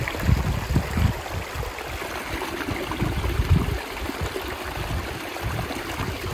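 Small stream rushing steadily down a little waterfall, with occasional low thumps.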